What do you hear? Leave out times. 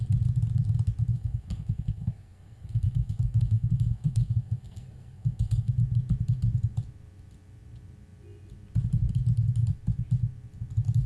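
Typing on a computer keyboard: runs of rapid key clicks broken by short pauses.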